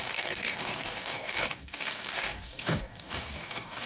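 Thin clear plastic bag crinkling as hands handle it, with irregular crackles.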